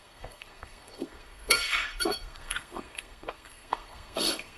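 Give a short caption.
Close-miked eating sounds.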